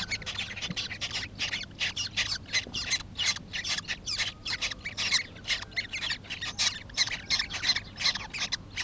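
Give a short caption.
Common kestrel nestlings giving rapid, high-pitched peeping calls as the female settles over them to brood.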